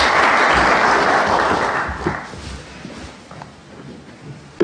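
Audience applauding, fading out over the first two or three seconds. Near the end there is a single sharp knock.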